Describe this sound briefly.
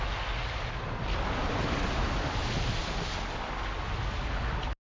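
A vehicle driving over a rough gravel road: steady, loud tyre and road rumble with wind noise.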